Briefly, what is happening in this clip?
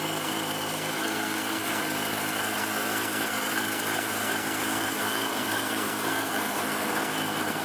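2005 Yamaha YZF-R1's inline four-cylinder engine idling steadily on its stock exhaust.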